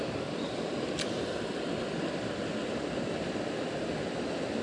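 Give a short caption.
River water rushing steadily over a weir and rocks, with a few faint sharp clicks.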